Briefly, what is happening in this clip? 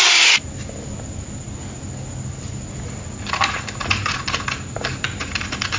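Angle grinder on the chainsaw's housing at the head-bolt hole, its whine dropping in pitch as the disc winds down.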